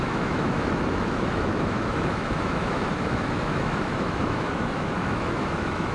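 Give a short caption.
Yamaha YB125SP's 125 cc single-cylinder engine running at a steady cruise, with wind and road noise on the microphone.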